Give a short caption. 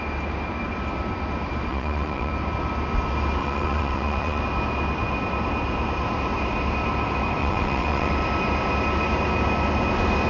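SNCF BB 67400 diesel locomotive hauling Corail coaches, approaching slowly and drawing past. Its low engine rumble grows steadily louder, with a steady high-pitched whine over it.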